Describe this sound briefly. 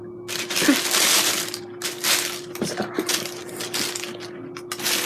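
Gold tissue paper crinkling and rustling in irregular bursts as it is pulled aside and handled in a shipping box.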